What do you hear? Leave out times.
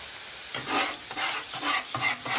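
Water squirted onto the hot steel top of a Blackstone griddle hisses and sizzles into steam, lifting the burnt-on sauce sugars.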